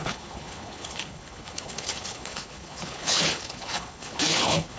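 Nylon tie-down strap being pulled through a plastic buckle: a few faint clicks of the buckle hardware, then two short zipping rasps of webbing sliding through, about three and four and a half seconds in.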